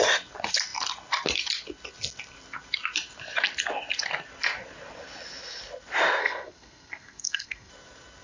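Close-miked eating of spicy instant noodle soup (Buldak): a slurp right at the start, then chewing with small wet mouth sounds and sharp clicks, one louder about four and a half seconds in. A short rushing sound comes about six seconds in.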